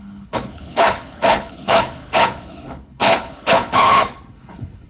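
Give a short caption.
Epson EcoTank ET-3850 inkjet printer running an automatic two-sided print job. It makes whirring mechanical passes that start and stop.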